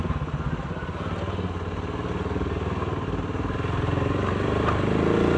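Xplorer 200R motorcycle engine running at low speed while the bike is ridden over a bumpy alley path, the revs rising briefly near the end.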